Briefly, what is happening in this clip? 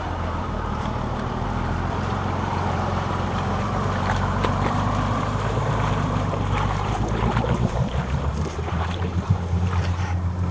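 An off-road 4x4's engine runs with a steady low drone as the vehicle wades through a deep ford.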